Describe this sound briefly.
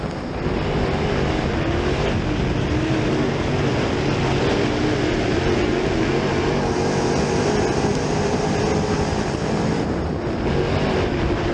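Dirt late model's 604 crate small-block Chevrolet V8 running hard at racing speed, heard from inside the car. Its pitch rises and falls as the throttle comes off and back on through the corners.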